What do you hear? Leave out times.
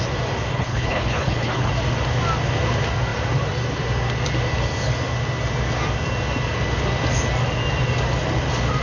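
A steady low rumble under an indistinct murmur of a church congregation, with a few faint clicks.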